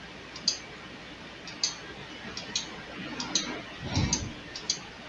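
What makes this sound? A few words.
computer mouse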